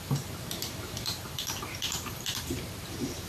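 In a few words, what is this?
fly tying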